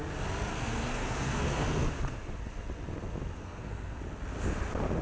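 Motorcycle engine pulling away, its revs rising through the first couple of seconds and again after a gear change, then a steady ride with low engine rumble and wind noise over the microphone.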